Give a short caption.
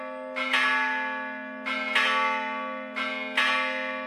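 Two church bells cast by the Gescher foundry (bells I and II of a four-bell peal), hung still and struck by hammers rather than swung.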